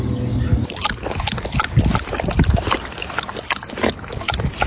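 A dog licking and lapping at a person's hand: a run of short, irregular wet smacks and clicks.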